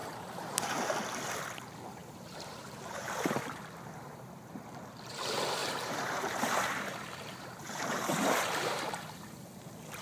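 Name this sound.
waves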